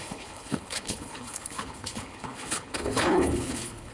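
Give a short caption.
Handling noise from a paddock vacuum's large corrugated plastic suction hose being lifted and laid against its steel collection tub: scattered knocks, scrapes and taps.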